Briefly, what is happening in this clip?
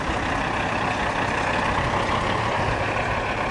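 Heavy diesel dump truck engine running steadily.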